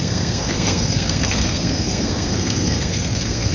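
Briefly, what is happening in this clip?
Insects calling in a steady, high, thin chorus, over a low rumble.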